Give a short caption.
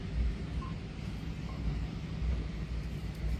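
Low, uneven rumble of a handheld phone microphone being carried and jostled while walking, over a steady low hum. Faint short beeps come now and then in the background.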